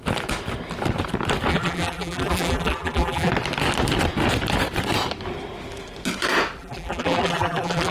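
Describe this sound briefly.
Foil-lined plastic snack bag crinkling as it is cut open with scissors and pulled apart.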